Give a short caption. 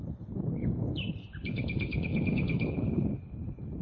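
A songbird singing two phrases, each a short clear note running into a rapid, even trill. Underneath, wind buffets the microphone with a loud, gusting rumble.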